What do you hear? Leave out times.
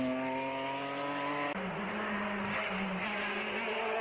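Several hillclimb race cars accelerating hard one after another, their engines rising in pitch through the gears and dropping at each upshift.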